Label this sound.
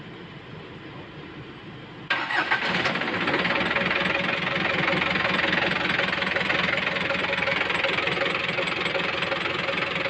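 diesel engine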